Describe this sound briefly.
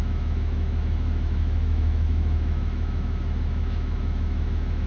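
Diesel engine of a KiHa 40 railcar idling steadily while the train stands at the platform, heard from inside the car as a deep, even drone with a faint steady hum above it.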